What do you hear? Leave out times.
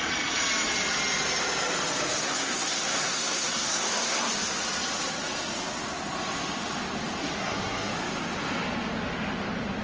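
Boeing 757-200 jet engines on final approach.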